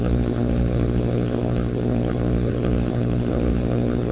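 Steady electrical hum with a buzzy stack of overtones and a faint high whine, unchanging throughout: mains hum on an analog soundtrack.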